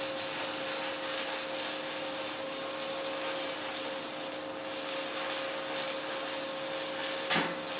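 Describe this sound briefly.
Stick (MMA) welding arc crackling steadily as a 2.6 mm electrode burns at 100 amps from an inverter welder.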